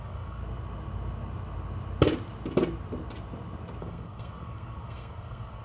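Two sharp knocks about half a second apart, followed by a few faint clicks, over a steady low rumble.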